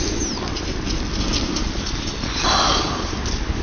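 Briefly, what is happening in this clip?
A person breathing close to the microphone.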